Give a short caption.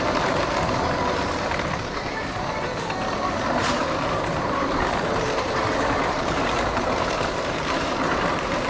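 Steady hum of a busy indoor shopping concourse, with a murmur of distant voices.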